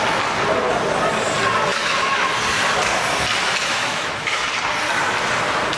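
Ice rink sound during youth ice hockey play: skate blades scraping and carving the ice and sticks on the puck, with indistinct voices under it. A sharp knock comes a little past halfway.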